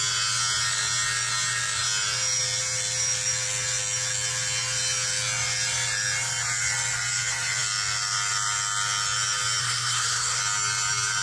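Electric hair clippers running with a steady buzz as the blade is drawn over the scalp, cutting already very short hair.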